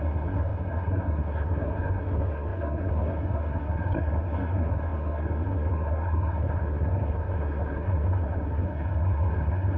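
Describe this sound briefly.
Golf cart driving at a steady slow speed, a continuous low hum with a faint whine above it, heard from on board.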